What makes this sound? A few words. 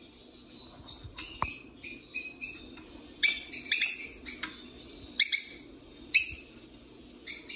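lovebird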